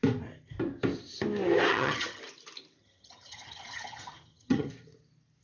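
Water splashing and sloshing in a miniature toy toilet, swelling about two seconds in, among sharp knocks and clatters from the small toilet being handled.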